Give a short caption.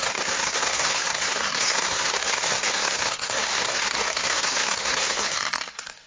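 Ground fountain firework spraying sparks with a steady hiss.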